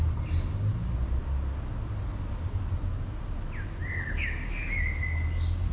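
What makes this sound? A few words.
bird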